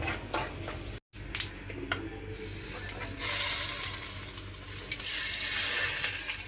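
A tempering of curry leaves and spices sizzling in hot oil in a metal kadai. The hiss sets in about two and a half seconds in and eases off near the end, after a few clinks of utensil on pan.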